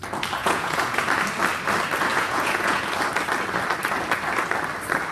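Audience applauding, a dense patter of many hands clapping that starts a moment in and keeps on steadily.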